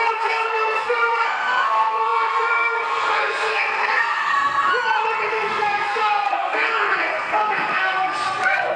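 A small crowd of spectators shouting and cheering runners on, several raised voices overlapping.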